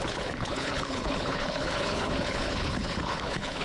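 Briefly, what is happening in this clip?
RFN electric dirt bike going down a steep rocky descent: a continuous rattling clatter of the bike's chassis and suspension and its tyres over loose rocks.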